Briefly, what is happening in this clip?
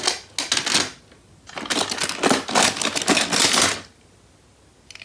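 Small diecast toy cars clinking and clattering against one another and a plastic storage bin as they are rummaged through, in several bursts of rapid clicks.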